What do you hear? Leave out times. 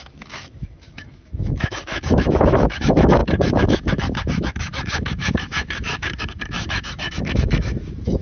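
A steel hoof rasp filing a horse's hoof during a trim, in rapid repeated scraping strokes across the hoof wall and sole.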